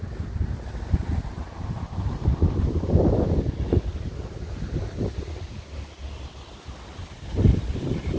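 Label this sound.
wind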